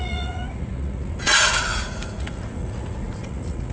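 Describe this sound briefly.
Cats meowing.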